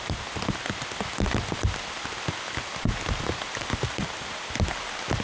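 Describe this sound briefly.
Rain falling in a forest.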